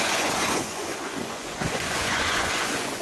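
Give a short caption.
Skis scraping and hissing over snow through mogul turns, with wind rushing past the microphone.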